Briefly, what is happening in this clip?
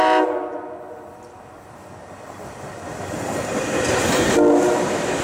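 SEPTA Silverliner V electric multiple unit sounding its very loud Nathan K3LA three-chime air horn.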